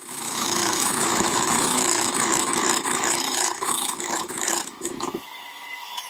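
Electric hand mixer running with its beaters in a bowl of batter. It is switched off about five seconds in, its whine falling away as the motor spins down.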